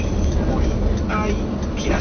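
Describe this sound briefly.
A car radio broadcast, a voice from an advert or show, plays inside a moving car's cabin over the steady low rumble of engine and road.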